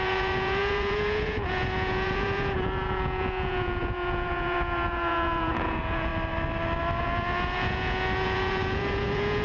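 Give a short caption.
Honda CBR600RR's inline-four engine running hard at high revs on track, its pitch climbing and falling through the corners, with several sudden steps at gear changes. A steady rushing noise lies under the engine.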